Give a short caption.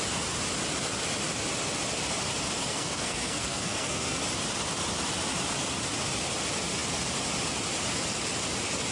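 Steady, even rushing noise with no pitch or rhythm.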